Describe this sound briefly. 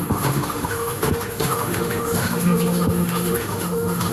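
Cloth sheets being gathered and handled on the floor, rustling, with scattered small knocks, over a steady low electrical hum.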